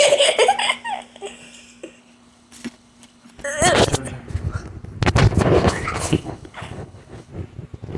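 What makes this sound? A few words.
laughter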